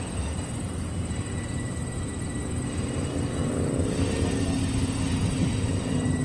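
Diesel cab-unit locomotive approaching, its engine drone growing steadily louder. A steady low hum comes in about halfway and strengthens as it nears.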